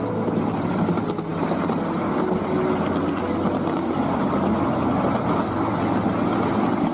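7¼ in gauge miniature train running along the track: a steady, loud running noise of the wheels on the rails and the locomotive, heard from the moving train.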